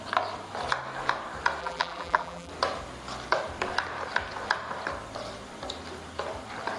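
Metal spoon stirring a thick yogurt-and-cream marinade in a bowl, with irregular light clicks and scrapes of the spoon against the bowl, a few each second.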